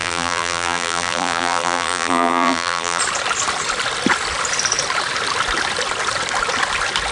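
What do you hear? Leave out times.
Onions, garlic and green beans sizzling in hot oil in an enamel pot as a wooden spoon stirs them: a steady crackling hiss.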